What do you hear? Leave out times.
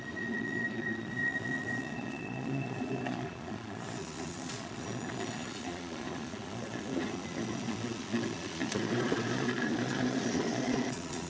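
Vintage New Orleans streetcar approaching along curving track and passing close by.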